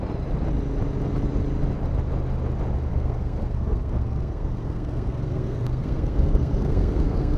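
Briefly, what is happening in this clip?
Royal Enfield Interceptor 650's parallel-twin engine running at a cruising pace, its note rising and falling a little with the throttle, under wind noise on the microphone.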